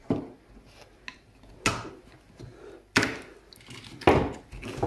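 Sharp clicks and knocks from handling a half-stripped computer power supply, four of them loud: tin snips and the wire bundle knocking against the metal case and its parts.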